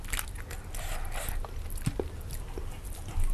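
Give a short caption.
Close-up eating sounds: wet mouth clicks and chewing.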